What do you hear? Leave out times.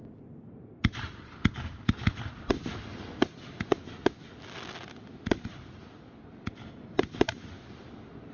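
Aerial fireworks bursting.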